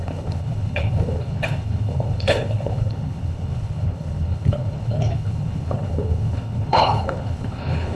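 Rinsing the mouth with water from a cup after brushing teeth: faint sips and small clicks of the cup, and a short louder splash about six and a half seconds in, over a steady low hum.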